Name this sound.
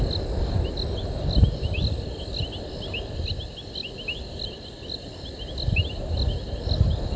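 cricket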